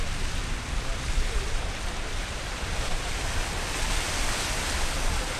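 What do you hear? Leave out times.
Castle Geyser erupting in its water phase: a steady rush of water and steam jetting from its cone.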